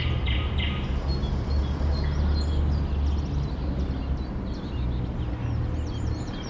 jindrisska 18. inner yard
In the inner yard at Jindřišská street sings a nightingale, though just from the speakers placed in the passage. The yard is hosting the flower shop.